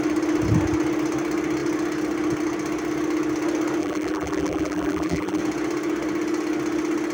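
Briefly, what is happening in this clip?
An engine or motor running steadily with a constant hum.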